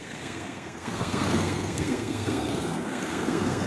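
Small sea waves washing over the shallows, with wind buffeting the microphone as a low rumble; the noise gets louder about a second in.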